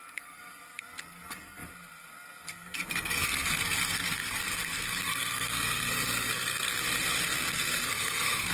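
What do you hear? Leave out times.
Vintage Oh Boy! Oberto unlimited hydroplane's engine being started, heard from onboard.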